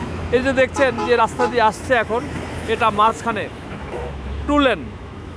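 A man talking over the steady low rumble of highway traffic, with trucks and motorcycles on the road; the rumble grows louder for a moment near the end.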